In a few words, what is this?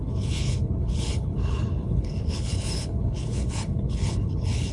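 hair brush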